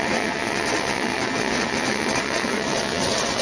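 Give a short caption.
Corded stick vacuum running steadily over carpet.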